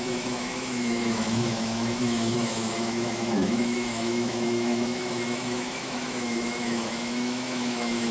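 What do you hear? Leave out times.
A motor-driven machine, like a vacuum, running steadily with a constant pitch.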